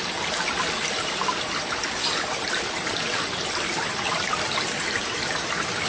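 Running water trickling and babbling steadily, like a small stream.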